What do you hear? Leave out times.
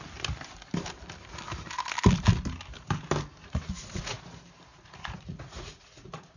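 Cardboard shipping box being opened and unpacked by hand: tearing, rustling and crinkling of cardboard and packing material, with scattered knocks as items are handled.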